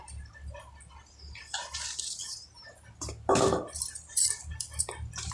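Light clinks and scrapes of metal kitchenware, with one louder clatter a little past halfway.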